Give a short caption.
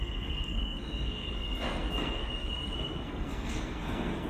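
A New York City subway train of stainless-steel R160 cars runs past close by on the track beside the platform. The cars rumble steadily under a high, steady squeal from the steel wheels on the rails.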